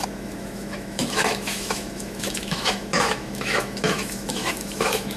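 Plastic slotted spoon stirring cooked liver in broth in a pot, with irregular scrapes and knocks against the pot.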